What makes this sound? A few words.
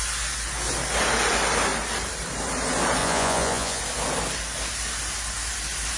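fire hose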